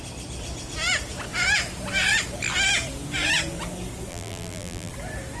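Cayman parrots (Cuban amazons) calling: a run of five short squawks about half a second apart, then a faint thin whistle near the end.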